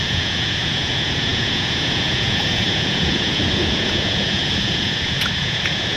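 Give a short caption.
Steady chorus of insects, a continuous high buzzing drone.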